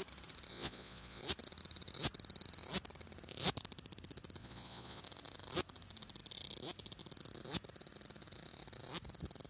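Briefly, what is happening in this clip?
Large brown cicada (aburazemi, Graptopsaltria nigrofuscata) singing.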